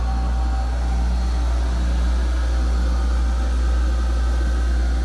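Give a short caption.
Steady low drone of machinery running in a boat's engine room.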